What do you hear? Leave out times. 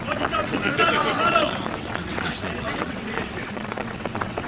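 Rain falling, with many small drop ticks close to the microphone, and short voices calling out now and then across the pitch.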